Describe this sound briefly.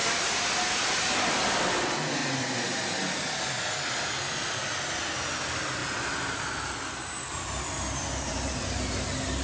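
Modified Dodge Viper GTS V10, with ported heads, a custom cam, headers and a Corsa exhaust without cats, running on a chassis dyno.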